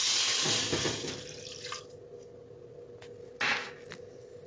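Water being poured into a metal saucepan for about two seconds, the rush fading out. About three and a half seconds in comes a single sharp metallic clank.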